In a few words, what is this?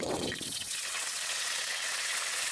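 frying food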